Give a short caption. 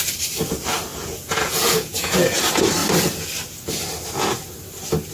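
Handling noise of a clear plastic box being wiped with a paper towel: rubbing and scattered light knocks against the plastic.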